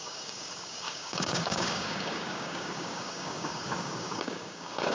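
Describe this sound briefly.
Aerial fireworks bursting.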